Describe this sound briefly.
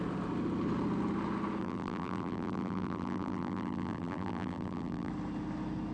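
Engine of a boxy off-road SUV pulling up a steep gravel hill climb.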